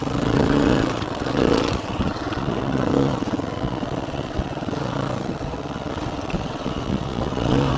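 Dirt bike engine running while the bike is ridden along a narrow dirt trail, revving up and easing off several times as the throttle is worked.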